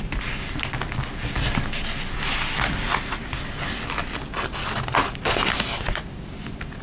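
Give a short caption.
Pages of a thick collage journal being turned and handled.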